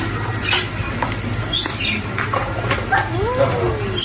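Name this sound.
parrot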